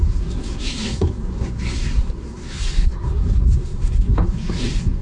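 Jute rope being handled and oiled by hand: a series of soft hissing strokes, about one a second, with a couple of light clicks.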